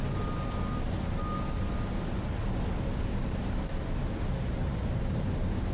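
Steady rain on a wet parking deck: an even hiss over a heavy low rumble, with a faint tick now and then.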